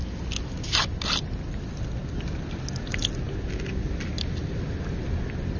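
Two cats eating canned cat food and dry kibble from a bowl, with irregular crunching and chewing sounds that cluster about half a second in and again a little past the middle, over a steady low rumble.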